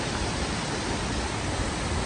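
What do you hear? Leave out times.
Waterfall cascading down a rocky gorge: a steady rush of falling water.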